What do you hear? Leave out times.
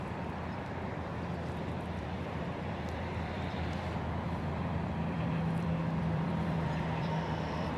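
Steady vehicle engine and road rumble.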